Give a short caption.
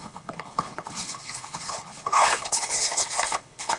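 Thin unfinished wooden craft pieces handled and fitted together by hand: scattered light clicks and knocks of wood on wood and on the table, with brief scraping as parts slide against each other.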